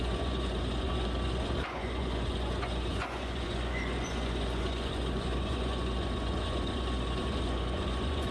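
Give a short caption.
Truck-mounted borewell drilling rig and its air compressor running steadily during drilling, a loud, even machine noise with a deep hum.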